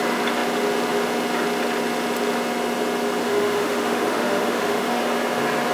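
Steady electrical hum of a few even tones over quiet workshop room tone.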